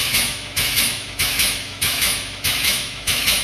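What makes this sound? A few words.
machine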